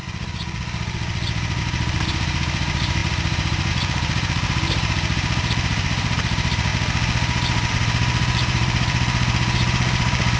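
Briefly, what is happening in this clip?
Engine of a BCS 853 walk-behind two-wheel tractor running steadily as it pulls a disk hiller along a bed.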